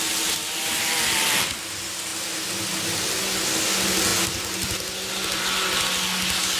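Kato N scale TGV Lyria Euroduplex model train running on the track: a steady hiss of wheels on rail with a low electric-motor hum, swelling a little as the train comes round.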